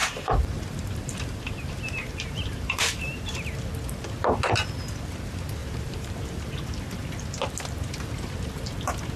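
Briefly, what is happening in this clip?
Kitchen knife slicing carrots on a wooden cutting board.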